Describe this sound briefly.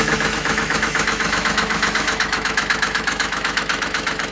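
Small diesel tractor engine idling just after a warm start, with a steady, even diesel clatter. The level eases down a little as the engine settles into its idle.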